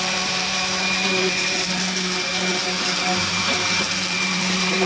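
Electric random orbital sander with a dust-collection hose attached, running steadily against cherry wood: a continuous motor hum with a thin high whistle.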